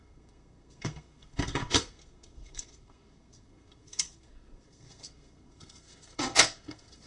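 Hard plastic parts of a Babymoov humidifier clicking and knocking together as it is fitted together by hand: the water reservoir locked onto the base and the frosted cover set on top. Scattered separate clicks and knocks, a few louder ones in the last two seconds.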